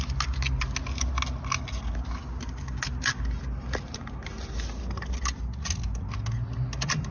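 Irregular metallic clicks and ticks of a wrench turning the threaded adjustment collar on a rear H&R coilover, raising the car's ride height, under a low steady hum.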